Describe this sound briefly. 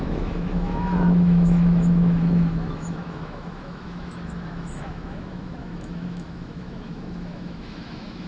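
Distant low rumble of a Falcon 9 rocket's nine Merlin 1D first-stage engines climbing away, heard from the ground.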